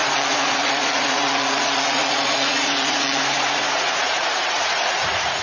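Arena goal horn sounding one long, steady low blast over crowd cheering after a home-team goal. The horn stops about four seconds in, and the cheering carries on.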